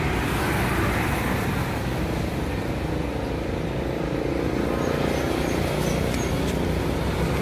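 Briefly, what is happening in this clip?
Steady low engine noise mixed with passing road traffic.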